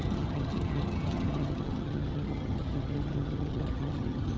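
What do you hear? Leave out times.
Steady low rumble of the van's engine and tyres, heard from inside the cab while driving.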